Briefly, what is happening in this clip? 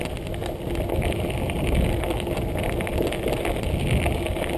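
Mountain bike rolling over a loose gravel track: tyres crunching on stones, with the frame and parts rattling in a dense run of small clicks.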